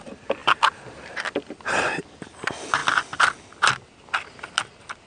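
Scattered clicks and light knocks of an air rifle being handled on a shooting rest, with a short rustle about one and a half seconds in; the sharpest clicks come right at the start and about three and a half seconds in.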